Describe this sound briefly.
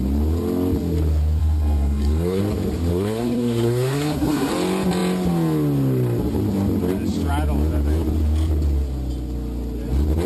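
An off-road 4x4's engine, heard from the open roll-caged cab, revving up and down over and over as the vehicle works its way over rough trail and up a slope, with a few steadier stretches between the revs.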